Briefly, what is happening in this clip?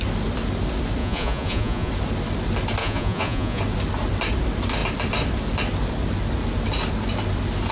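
Wooden chopsticks clicking and tapping against shiitake caps and a wire-mesh grill tray as the mushrooms are moved about: faint, irregular light ticks.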